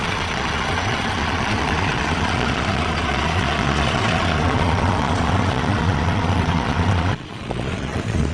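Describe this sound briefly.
Vehicle engine idling, heard from inside the cab, with a steady low hum under a loud, even rushing noise.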